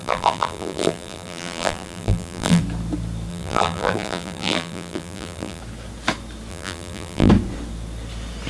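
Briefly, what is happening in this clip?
Hands opening and handling a trading-card box and its pack.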